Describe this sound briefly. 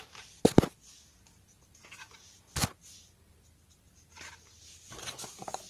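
Hard plastic clicks and clacks from a Nerf Fortnite Hammer Action SR toy blaster being handled.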